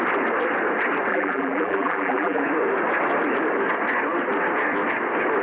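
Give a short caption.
A SPARC AM/FM radio tuned to 1140 AM putting out a steady hiss of AM static, with a scatter of faint crackles and clicks.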